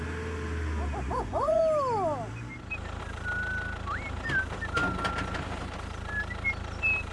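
Small engine running steadily. About one and a half seconds in come swooping whistle-like glides, then short high chirps and a few sharp clicks.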